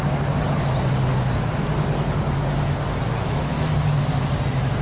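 A steady low engine hum over outdoor background noise.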